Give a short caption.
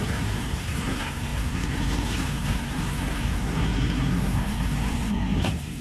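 Hot-water pressure washer's petrol engine running steadily at speed.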